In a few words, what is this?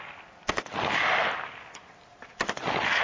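rifle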